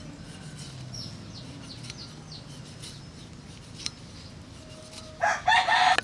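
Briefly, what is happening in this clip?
A rooster crowing.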